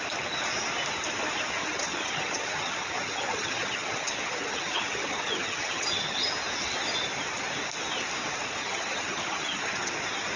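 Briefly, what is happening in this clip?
Steady rain falling on corrugated tin roofs and a waterlogged yard, with scattered drops ticking.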